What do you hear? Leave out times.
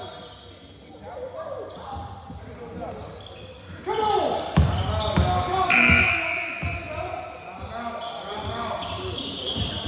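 Basketball game in a gymnasium: untranscribed shouts from players and spectators, and a ball bouncing on the wooden court, in a large echoing hall.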